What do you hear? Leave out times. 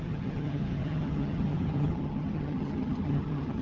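A car driving on city roads.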